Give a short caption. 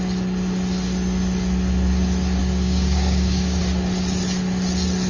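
Sun Joe electric pressure washer running steadily with a constant low hum, spraying foam through a foam cannon with a steady hiss of spray.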